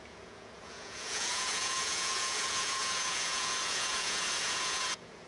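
Cordless drill boring a hole into a white oak radius bullnose. The motor spins up about a second in, runs with a steady whine for about four seconds, then stops suddenly.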